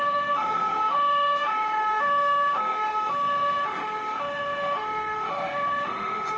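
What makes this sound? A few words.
police siren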